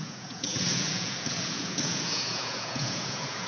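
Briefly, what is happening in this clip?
Footsteps of an adult and small children running on a hardwood gym floor: an irregular patter of light footfalls in a large hall.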